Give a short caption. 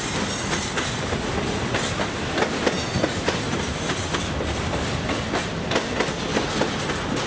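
Double-stack container well cars of a freight train rolling past close by: a loud, steady rumble of wheels on rail with a regular rhythm of sharp wheel clicks.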